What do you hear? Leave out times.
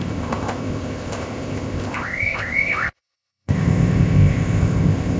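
Road traffic: vehicle engines running.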